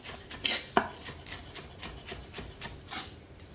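Large kitchen knife chopping spring onions on a wooden chopping board: a steady run of quick knocks, about four a second, with a couple of louder strokes about a second in.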